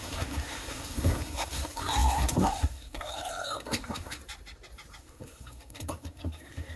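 A fox kit and a puppy greeting nose to nose: two short high whimpering cries, about two seconds in and again a second later, over soft scuffling of paws, then a run of light ticking like claws on the hard floor.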